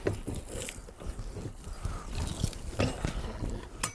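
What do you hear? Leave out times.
Handling noise of a car wheel and tyre on a Sealey TC960 manual tyre changer.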